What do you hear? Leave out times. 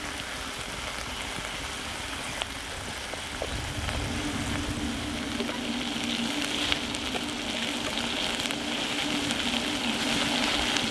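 Rice frying and sizzling in a cast iron skillet.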